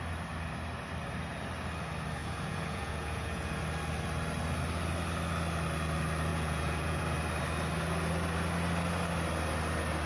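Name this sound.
tractor engine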